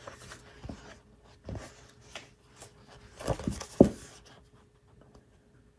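Pages of a paperback book being leafed through and handled: soft paper rustles and light taps, with two sharper knocks about three and a half seconds in.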